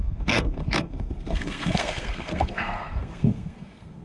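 Hooked smallmouth bass splashing at the surface beside the boat as it is reeled in. Three sharp sounds come in the first second, then a longer spell of splashing starts about one and a half seconds in.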